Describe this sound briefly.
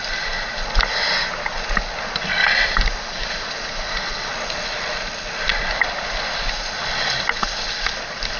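Mountain bike ridden over a rough grass and dirt track: faint hissing tyre and trail noise that swells now and then, with scattered sharp clicks and rattles from the bike.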